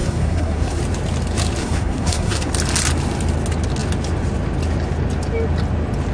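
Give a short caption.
Eating sounds: a wrapped sandwich being bitten and chewed, with its paper wrapper crinkling in scattered crackles, over a steady low hum.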